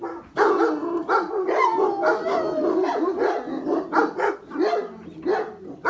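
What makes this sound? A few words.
dog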